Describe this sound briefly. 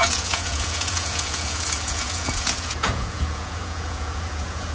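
Food sizzling in a frying pan, with utensils now and then clicking and scraping against the pan and dishes.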